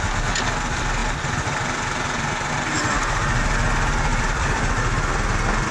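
New Holland TC40 compact tractor's diesel engine running steadily.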